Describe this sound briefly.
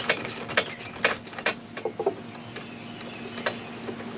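Socket ratchet on a 7/16 inch socket and extension clicking in quick runs as a nut is backed off a bolt.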